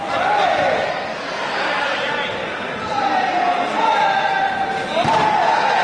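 Men shouting in long, rising and falling calls around a kickboxing ring, with one sharp impact about five seconds in, a strike or foot landing hard in the ring.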